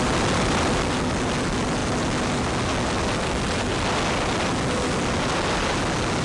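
Steady rushing wind over a wing-mounted camera's microphone as the electric E-flite Cessna 150 Carbon-Z RC plane flies. Under it is a faint hum from the motor and propeller that fades about two and a half seconds in.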